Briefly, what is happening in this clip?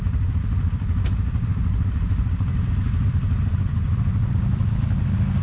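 ATV engine running steadily under way on the trail, a loud, even low drone.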